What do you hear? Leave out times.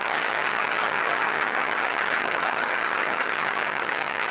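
Audience applauding.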